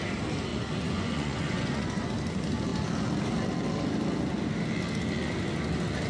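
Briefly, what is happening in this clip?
Steady, loud din of many motorcycle engines running at once, with no single bike standing out.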